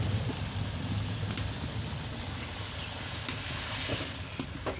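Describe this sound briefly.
Fish curry with potatoes sizzling on the boil in a metal kadai, with a metal spatula knocking and scraping against the pan several times.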